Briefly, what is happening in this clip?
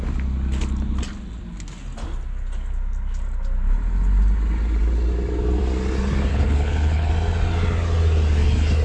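A vehicle engine running with a steady low drone.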